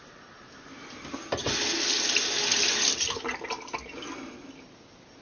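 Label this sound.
water tap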